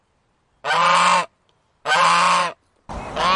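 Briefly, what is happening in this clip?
Swan honking: a run of short honks with silent gaps between them.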